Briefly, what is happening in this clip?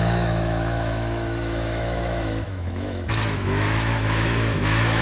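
ATV engines revving hard, their pitch climbing and dropping with the throttle.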